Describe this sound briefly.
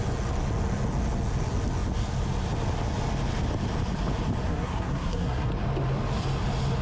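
Steady rush of wind on the microphone with a low road rumble, from a racing bicycle riding at speed.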